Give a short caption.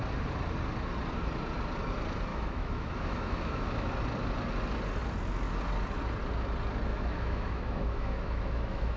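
City street traffic noise.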